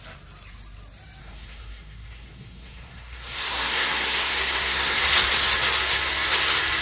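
Worx WG368E 40V cordless electric chainsaw starting up about three and a half seconds in and running steadily at full speed, cutting through tree branches.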